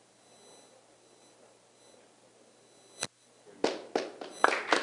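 A quiet room, a single sharp knock about three seconds in, then a short burst of audience applause starting about a second later and cutting off suddenly near the end.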